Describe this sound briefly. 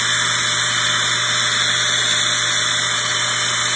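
Shop dust extractor running, its suction hissing steadily through the extraction hose and drilling jig over a low steady hum.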